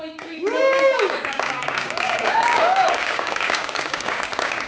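Audience clapping and cheering, with one long whooping shout about half a second in and a few smaller whoops a moment later; the applause dies away near the end.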